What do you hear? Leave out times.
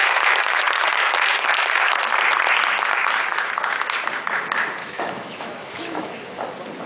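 Audience applauding.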